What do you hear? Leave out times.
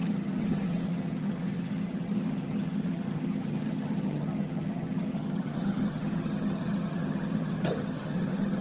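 Mk2 Ford Escort rally car's engine idling steadily close by.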